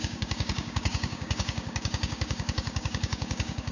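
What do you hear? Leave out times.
A small engine running steadily at a constant rapid beat.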